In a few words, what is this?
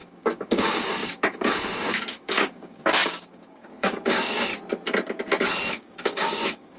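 cordless drill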